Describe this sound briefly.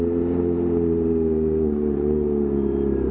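Kawasaki Ninja H2's supercharged inline-four engine heard from the rider's seat while riding slowly.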